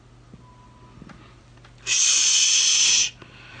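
A woman's loud, drawn-out 'shh' shushing sound, starting about two seconds in and lasting just over a second.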